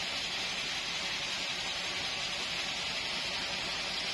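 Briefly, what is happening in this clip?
Band sawmill running steadily while a large trembesi (rain tree) log on the carriage is sawn, giving a continuous loud hiss of blade and machinery.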